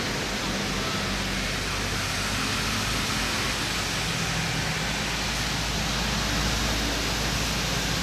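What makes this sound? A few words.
vehicle engine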